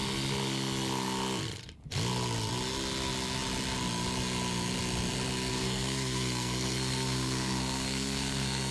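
Electric reciprocating saw running steadily as it cuts through the rubber sidewall of a large, thick tractor tire. About a second in it winds down, stops briefly and starts up again.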